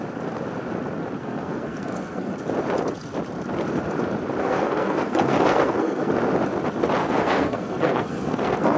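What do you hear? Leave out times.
Mountain bike descending a loose gravel track at speed: tyres crunching over stones and the bike rattling and knocking over bumps, with wind rushing on the microphone.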